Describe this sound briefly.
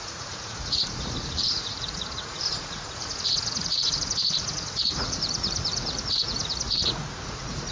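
Tree swallows twittering.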